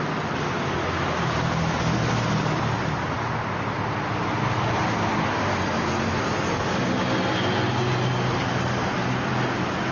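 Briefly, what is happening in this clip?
City road traffic.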